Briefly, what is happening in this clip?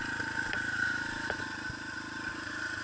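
Small four-stroke dirt bike engine, a Yamaha TT-R125, running steadily at low speed without revving.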